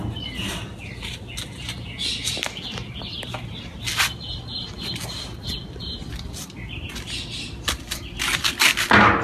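Small birds chirping in the background, with scattered clicks and a louder burst of noise about eight and a half seconds in.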